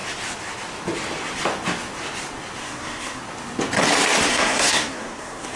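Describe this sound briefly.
Hands rolling fusilli dough on a wooden pasta board, a soft steady rubbing.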